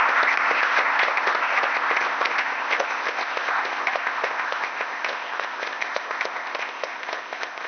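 Audience applauding, the clapping slowly fading as it thins out.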